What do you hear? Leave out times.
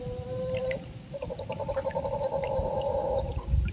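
Mantled howler monkeys giving long, rough, pulsing howls.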